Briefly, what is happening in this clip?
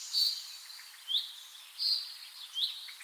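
Birdsong: small birds chirping and trilling in quick, high phrases.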